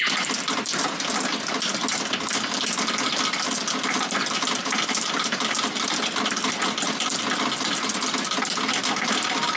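Water dripping and pattering in many irregular small ticks over a steady hiss, as the rain eases after a downpour. A brief bird call at the very start.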